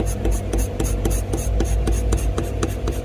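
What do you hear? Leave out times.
Colour pencil scratching on textured watercolour paper in many quick, short flicking strokes, faint throughout.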